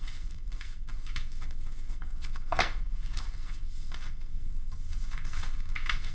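Tarot and printed message cards being gathered up and stacked by hand on a table: irregular sliding, rustling and light tapping of card stock, the clearest rustle about three seconds in. A steady low hum runs underneath.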